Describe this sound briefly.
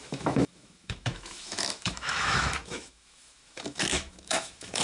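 Handling noises from flower arranging: scattered knocks and sharp clicks.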